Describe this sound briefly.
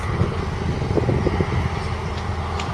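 Deutz-Fahr 5660-HTS combine harvester's 6.1-litre six-cylinder diesel running steadily with a dense low rumble, and a few sharp clicks over it.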